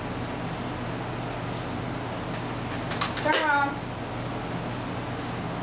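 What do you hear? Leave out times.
Nerf blaster firing foam darts.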